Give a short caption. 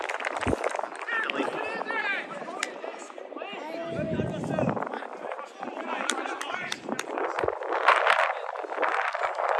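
Indistinct shouts and calls of footballers on an outdoor pitch, heard at a distance, with scattered short sharp knocks.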